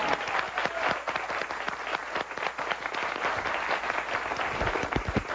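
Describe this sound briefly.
Studio audience applauding steadily.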